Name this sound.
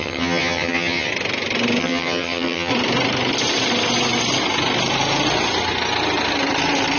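tractor engine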